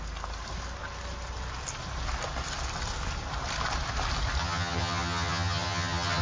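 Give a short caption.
A 4x4 driving over a rough dirt track: a steady low rumble under an even hiss of tyres and wind, with scattered small crackles.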